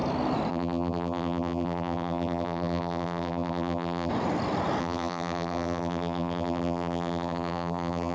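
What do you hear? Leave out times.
A 1:16 electric RC buggy driving over dirt and grass, its motor giving a faint whine that rises and falls a few times as it speeds up and slows. A steady, loud rushing noise runs under it.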